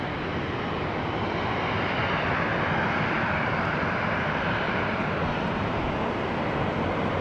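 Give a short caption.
Jet airliner engines running.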